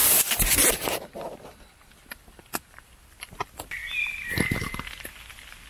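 Tent fabric rustling as the door flap is handled. Then it goes quiet, with a few faint ticks and soft rustles of movement inside the tent.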